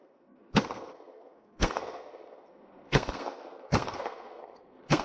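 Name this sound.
pistol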